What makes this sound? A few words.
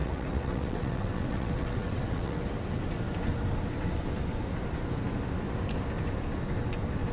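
boat motor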